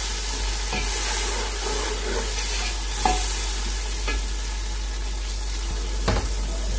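Onions and tomato–green chilli paste sizzling in hot oil in a pot while a spatula stirs and scrapes through them, with a few light taps of the spatula against the pot. The sizzle is steady and eases a little in the second half as the stirring stops.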